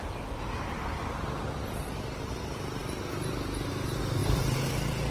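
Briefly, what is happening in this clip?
Street traffic: cars and a motorcycle running past.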